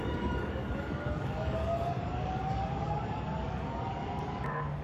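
Light-rail train accelerating away from a platform: a rising motor whine over a low rumble. Near the end another steady hum comes in.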